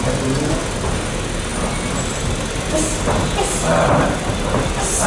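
Steady rumbling background noise, with a few short, indistinct voice or breath sounds in the second half.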